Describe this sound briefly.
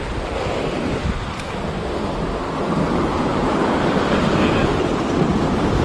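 Ocean swell surging and washing against a granite rock ledge below, with wind buffeting the microphone. A steady rushing noise that rises and falls slightly as the water surges.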